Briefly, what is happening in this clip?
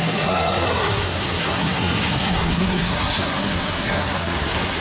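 Water rushing and churning steadily out of a concrete canal spillway.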